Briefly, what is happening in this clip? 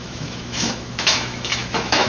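Knife shaving a black ash basket splint drawn over a leather knee pad: a run of short, dry scraping strokes at an uneven pace.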